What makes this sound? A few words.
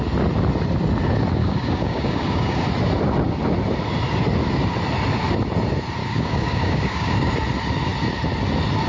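freight train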